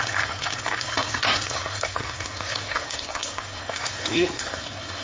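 Beaten egg frying in hot oil in a nonstick frying pan: a steady sizzle peppered with small pops and crackles, with one louder click about a second in.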